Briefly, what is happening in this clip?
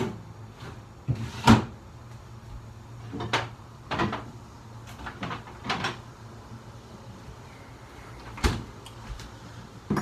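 Refrigerator door being opened and things shifted and knocked about inside it: a string of scattered knocks and clunks.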